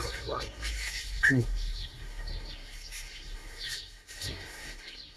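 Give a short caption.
A litter of newborn puppies squeaking and whimpering: many short, high-pitched cries overlapping.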